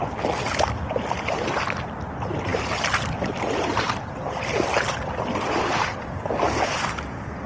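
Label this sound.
footsteps in water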